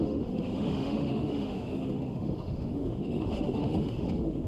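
Wind rumbling on the microphone over water lapping and sloshing against the side of a small boat.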